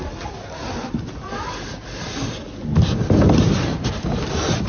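Rustling and scraping of cardboard, plastic film and foam packing as an air fryer oven is handled in its box, with a loud thump about three seconds in.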